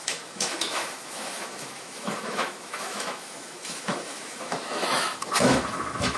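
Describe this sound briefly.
Plastic storage bins knocking and scraping as a strap is worked over them on a bicycle trailer: scattered clicks and knocks.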